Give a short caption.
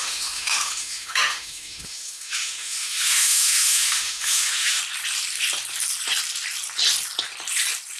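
Tomato-onion masala with ginger-garlic paste sizzling in an iron kadai, stirred with a metal slotted ladle that knocks and scrapes against the pan several times.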